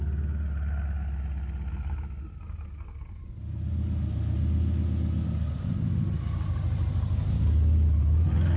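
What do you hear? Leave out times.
Exhaust of a 2012 Mercedes E63 AMG's tuned twin-turbo V8, fitted with downpipes and a custom X-pipe, running loud with the revs rising and falling.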